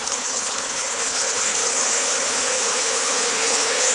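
Many honeybees buzzing in flight around an opened hive of swarm bees: a steady, dense hum that grows louder toward the end.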